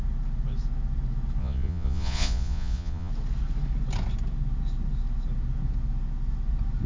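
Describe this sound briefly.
Motor yacht's engine running steadily, a low drone heard inside the wheelhouse, with a few scattered clicks from a tablet clamp being handled.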